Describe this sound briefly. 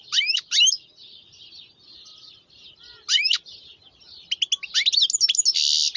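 European goldfinch singing in bursts of rapid, high twittering and trills.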